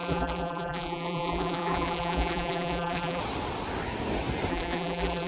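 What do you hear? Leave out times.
Sea waves washing and churning into white foam, a steady, continuous rush of surf.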